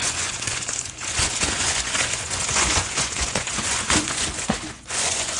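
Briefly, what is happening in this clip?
Packaging being handled and crinkled: continuous crinkly rustling with many small clicks and crackles.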